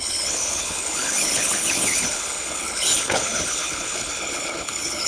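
Electric RC rock crawler's motor and drivetrain whining in high, steady tones that dip briefly as the throttle changes while it creeps up a rock slab. A single sharp knock comes about three seconds in.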